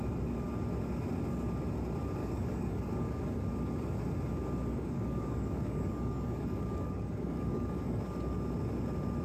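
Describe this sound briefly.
Steady cabin roar inside a Bombardier CRJ-900 regional jet in flight: rushing airflow and its rear-mounted General Electric CF34 turbofans. A thin steady whine runs over the deep roar.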